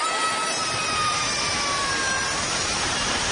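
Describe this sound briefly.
Loud, steady rushing hiss with little bass.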